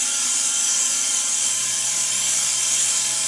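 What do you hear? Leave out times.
CNC milling machine cutting 303 stainless steel with an end mill: a steady whine of many tones over a bright hiss.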